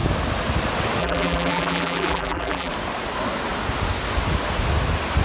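Sea surf washing onto a beach, a steady wash of waves, with wind buffeting the microphone in uneven gusts.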